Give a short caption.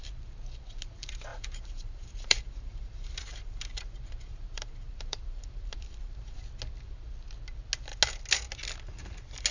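Plastic laptop screen bezel being pried away from the display lid and peeled off its double-sided tape: scattered plastic clicks and snaps with short crackling stretches.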